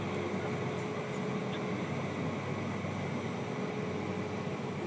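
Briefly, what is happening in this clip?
Cessna Citation's turbofan engines running at taxi power, heard inside the cabin: a steady noise with a constant mid-pitched whine.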